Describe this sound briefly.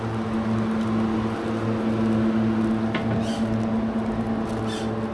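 A machine running with a steady, even hum and a regular low throb beneath it, with a few light clicks.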